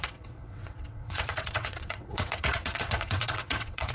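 Computer keyboard typing: a single keystroke, a pause of about a second, then a quick run of keystrokes.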